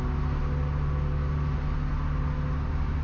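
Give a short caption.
Turbocharged 2013 Scion FR-S flat-four boxer engine, fitted with a catless front pipe and quad-tip catback exhaust, running at a steady speed as a constant low drone heard from inside the cabin.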